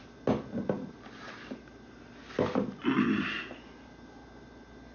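Kitchenware handled on a counter: a glass mixing bowl and a measuring cup knocked and set down on a plastic cutting board. It comes as a few separate sharp knocks, the loudest about half a second in and just past the middle, with a short rustling scrape right after the second.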